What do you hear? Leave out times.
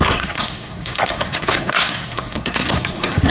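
A bunch of keys jangling, with metallic clicks and knocks, as a front door is unlocked and opened.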